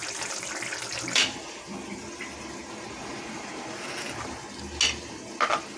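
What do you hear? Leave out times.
A metal spoon clinking and scraping against steel cookware.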